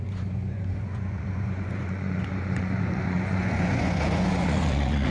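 A car passing on the street: its sound swells to its loudest about three and a half to four and a half seconds in and eases off near the end, over a steady low engine hum.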